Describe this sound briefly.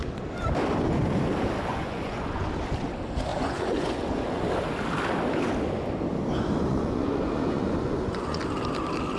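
Ocean surf breaking and washing up a sandy beach, with wind buffeting the microphone in gusts.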